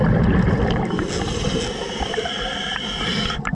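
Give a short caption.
Scuba diver breathing through a regulator underwater, in slow breaths. Hissing inhales through the regulator alternate with louder bursts of bubbling exhaled air, about three of each.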